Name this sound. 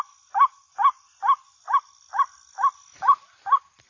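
waterhen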